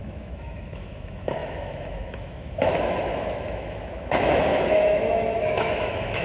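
Badminton rackets striking a shuttlecock during a doubles rally: four sharp cracks about a second and a half apart, each echoing in the hall. The hit a little past two and a half seconds in is the loudest.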